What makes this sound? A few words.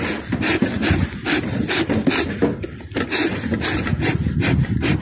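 hive tool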